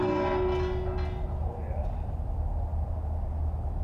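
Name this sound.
metal clang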